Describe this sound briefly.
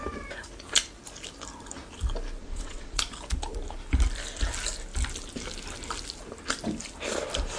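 Close-up wet chewing and lip smacking of rice and chicken curry, with many sharp mouth clicks, and the squelch of fingers mixing rice into curry gravy on the plate.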